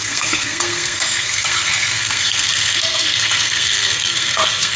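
Onions frying in oil in a pan, a steady sizzle, as chilli sambal paste is spooned in. A metal spoon scrapes and clicks against a steel bowl, with one sharper knock about 4.4 s in.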